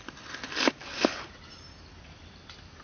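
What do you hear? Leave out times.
A knife cutting red cabbage on a wooden board.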